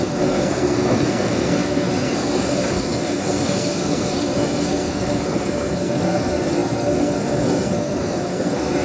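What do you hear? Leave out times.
Amada LASMAC L1212 2 kW CO2 laser cutter running while it cuts sheet steel: a steady machine hum and hiss with a faint high whistle.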